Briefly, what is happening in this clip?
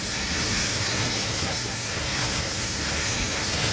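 Gravity-feed paint spray gun hissing with compressed air as it sprays motorcycle bodywork, the trigger let off for a moment many times.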